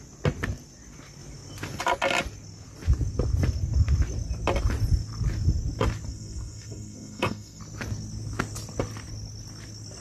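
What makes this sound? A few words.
footsteps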